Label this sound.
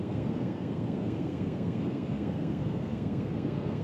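wind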